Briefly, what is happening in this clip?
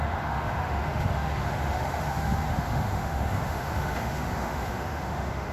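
Road traffic: car engines running with a steady low hum and road noise. A couple of brief knocks stand out.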